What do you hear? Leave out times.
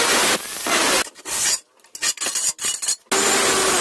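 Hand-held angle grinder with an abrasive cut-off disc cutting through steel square tubing: a loud, even grinding hiss with a faint whine, in several long stretches broken by short gaps.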